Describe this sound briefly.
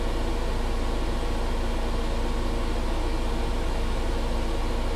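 2021 MAN Lion's City 12C EfficientHybrid bus running steadily: a low rumble under an even, fan-like rush with a few steady tones, no rise or fall in pitch.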